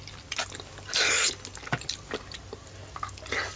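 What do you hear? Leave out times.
Close-miked eating sounds: wet mouth clicks and smacks.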